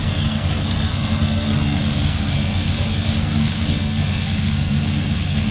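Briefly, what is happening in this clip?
Farm vehicle's engine running steadily while driving slowly through a cornfield, a low, even drone with a hiss above it.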